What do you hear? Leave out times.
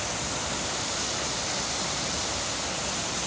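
Small waterfalls pouring into a shallow rock pool: a steady, unbroken rush of falling water.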